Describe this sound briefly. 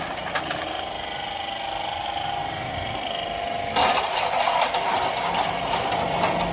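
Metal hand tools clinking and rattling against a Honda Civic's aluminium cylinder head during reassembly.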